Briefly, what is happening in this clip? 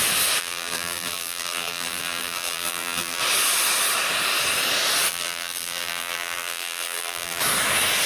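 Steam locomotive 60163 Tornado, a Peppercorn A1 Pacific, standing and blowing off steam: a loud, steady hiss.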